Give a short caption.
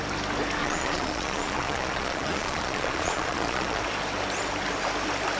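Steady rush of flowing river water.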